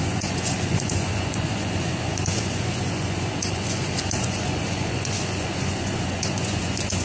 Soundscapes > Indoors
A short clip of the sound of knitting over a boiling pot in the background. Recorded with a Motorola Edge 50.